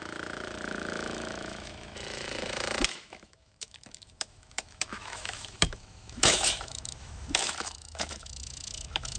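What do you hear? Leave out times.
Irregular sharp knocks and cracks of a plastic SMC table fan and its wire grille being struck with a metal club and handled, with long stretches of rapid clatter.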